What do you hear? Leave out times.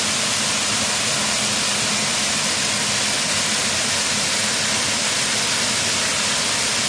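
Steady rushing hiss of a tiered waterfall, water cascading down over rock ledges into a pool.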